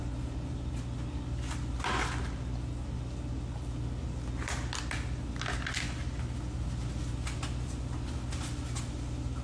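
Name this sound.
cookware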